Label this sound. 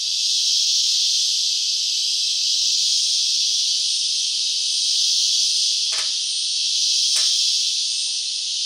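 insects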